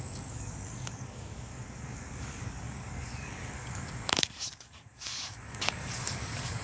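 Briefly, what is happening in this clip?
Outdoor field ambience: a steady high insect drone over a low rumble, with scattered small handling clicks.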